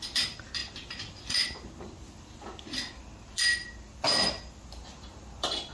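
Scattered light metallic clinks and knocks, about nine, several with a short ring; the loudest comes about four seconds in.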